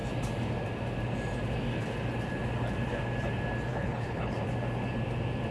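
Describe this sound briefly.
Cabin noise of a Taiwan High Speed Rail 700T electric train running at speed, heard from inside the passenger car: a steady rumble with a low hum and a faint, thin high whine.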